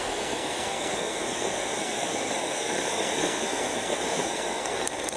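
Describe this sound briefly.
Ground fountain firework burning with a steady, loud hiss of spraying sparks.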